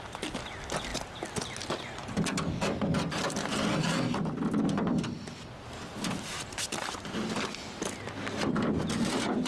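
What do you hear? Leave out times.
Socket ratchet clicking as fender bolts are run in, mixed with knocks and rattles of the body panel being handled and fitted.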